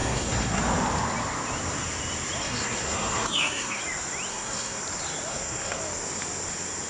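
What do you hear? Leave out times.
Steady high-pitched insect chorus.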